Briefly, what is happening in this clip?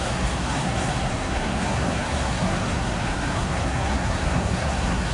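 Freight train cars rolling steadily past close by: a continuous rumble and rush of steel wheels on the rails, with no engine or horn standing out.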